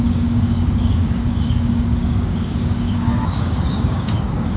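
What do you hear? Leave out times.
Rural outdoor ambience: scattered short, high chirps over a steady low rumble.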